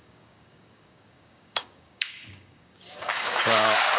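Snooker cue tip striking the cue ball with a sharp click, then about half a second later a second sharp click as the cue ball hits a red, followed by a soft knock as the red drops into the pocket. Audience applause swells up near the end.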